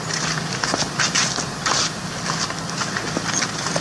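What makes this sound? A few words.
rustling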